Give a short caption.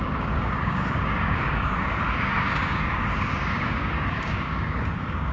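Street ambience: a vehicle passing on the road.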